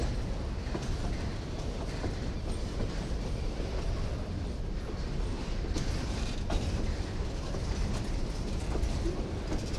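Empty freight wagons, boxcars and hopper cars, rolling past at close range: a steady low rumble of steel wheels on the rails with scattered clicks and clanks from the cars.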